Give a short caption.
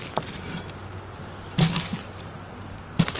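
Wood campfire crackling, with about six sharp pops at irregular intervals.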